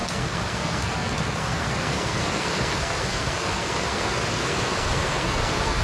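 A mountain trout stream rushing: a steady, even roar of running water with no change in level.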